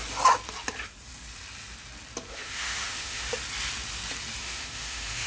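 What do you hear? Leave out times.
Wide rice noodles and egg sizzling in a hot wok while a spatula scrapes and knocks against the pan.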